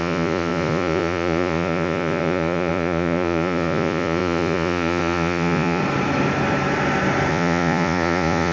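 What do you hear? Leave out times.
Machinery of a waste-tyre pyrolysis plant running: a steady mechanical drone of motors and blowers with several held humming tones.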